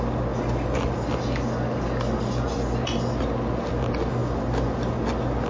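Close-up eating sounds: a person chewing and taking bites, with scattered small clicks of a plastic fork in a paper takeout bowl and one sharper click about two and a half seconds in, over a steady low hum.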